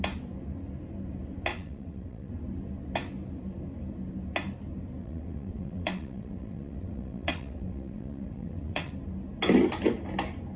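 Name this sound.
metronome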